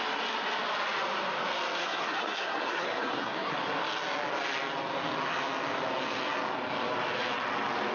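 Lockheed Martin F-22 Raptor's two Pratt & Whitney F119 turbofan engines, a loud, steady jet noise with faint tones slowly gliding in pitch as the fighter flies overhead.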